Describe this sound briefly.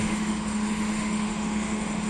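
MAN TGM fire engine's diesel engine idling with a steady low hum.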